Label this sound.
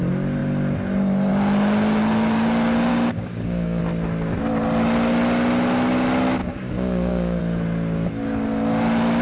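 car engine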